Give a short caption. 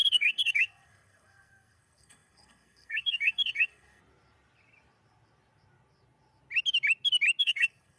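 Sooty-headed bulbul (kutilang) singing.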